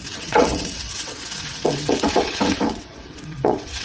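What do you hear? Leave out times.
Beetroot chilla batter sizzling in a hot pan, with a spatula scraping and tapping against the pan at irregular moments.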